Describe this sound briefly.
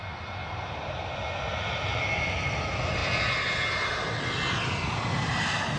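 Boeing 737-800's twin CFM56-7B turbofan jet engines at takeoff thrust as the airliner rolls down the runway.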